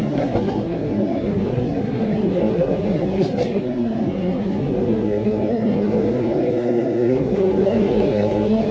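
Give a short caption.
2015 BMW F80 M3's twin-turbo inline-six, straight-piped with the secondary cats deleted, droning under load on the drive. Its pitch climbs and falls back several times, with a handful of brief sharp clicks scattered through.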